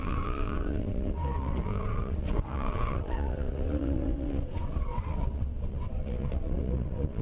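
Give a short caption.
2006 BMW M5's V10 engine, heard from inside the cabin, revving up and falling back over and over as the car is driven hard. The tires squeal repeatedly through the turns.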